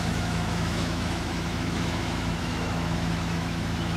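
Steady low hum of a distant engine over a constant background hiss, with no sudden sounds.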